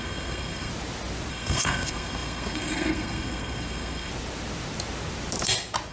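Small handling sounds of fly-tying work at the vise: a soft click about two seconds in, a faint tick at five seconds and a sharp click near the end, over a low steady room hum.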